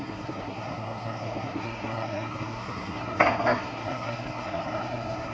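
A glass bottle set down on a granite countertop: two quick clinks about a third of a second apart, over a steady hum.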